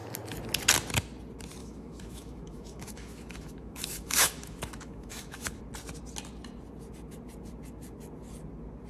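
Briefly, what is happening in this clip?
Alcohol-soaked cotton pad rubbed over fingernails in short, light, scratchy strokes, prepping the nails by removing oils so the base coat will not lift.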